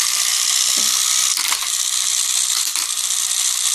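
Hard plastic clicks and knocks as the lit inner unit of a toy light-show ball is handled and set into a clear plastic half-shell. There is one sharp click about one and a half seconds in, then a quick cluster of clicks near three seconds, over a steady hiss.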